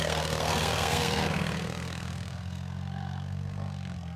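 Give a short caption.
Racing rice tractor's single-cylinder diesel engine running hard on a drag run.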